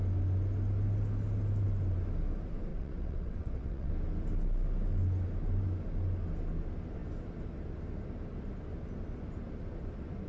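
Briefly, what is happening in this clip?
Scania K230IB coach's 230 hp Scania DC9 five-cylinder diesel engine heard on board while driving: a deep drone that swells under power several times and eases off in between.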